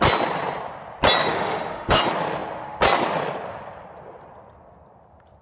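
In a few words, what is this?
pistol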